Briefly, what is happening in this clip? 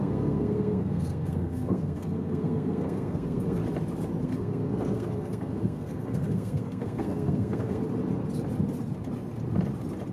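Diesel engine and road noise of a medium-size route bus, heard from inside the cabin while it drives.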